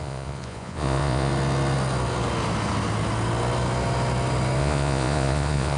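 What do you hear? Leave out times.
A vehicle engine running at a steady road speed.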